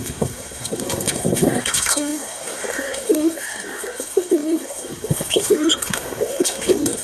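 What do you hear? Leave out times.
Domestic pigeons cooing over and over, low warbling coos overlapping one another, mixed with scattered light taps and a few short high chirps.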